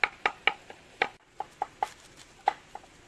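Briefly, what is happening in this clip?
Large knife chopping raw chicken into keema mince on a wooden board.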